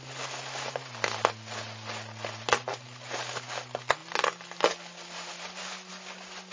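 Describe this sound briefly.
Packaging being handled.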